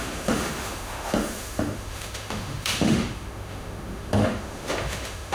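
Soft rubbing and scraping strokes of hands working paint across a large canvas, a series of short swishes about every half second to second, the strongest about two and a half seconds in.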